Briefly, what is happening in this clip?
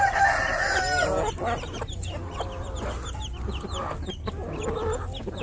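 A flock of hens clucking softly while they peck grain off a stone, with many short taps from their beaks.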